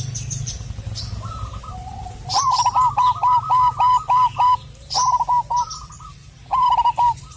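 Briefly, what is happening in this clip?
Zebra dove (perkutut) cooing over and over in fast, stuttering trilled phrases, with high, short chirps of smaller birds over it.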